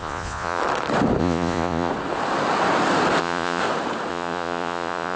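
Quarry blast of about 8.5 tonnes of explosives: a rapid crackle of detonations that fades about half a second in, giving way to a loud rumble that builds over the next few seconds and slowly dies away.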